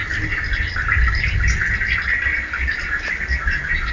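Steady trickling of flood water running across the floor.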